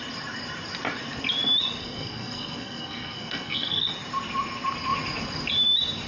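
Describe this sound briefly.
A small animal chirping.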